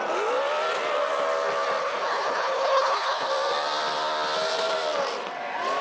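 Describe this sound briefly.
NASCAR Cup car's V8 engine held at high revs during a burnout, its pitch wavering up and down as the throttle is worked, over the hiss and squeal of the spinning rear tyres.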